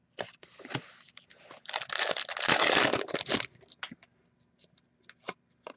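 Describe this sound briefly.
A foil trading-card pack torn open.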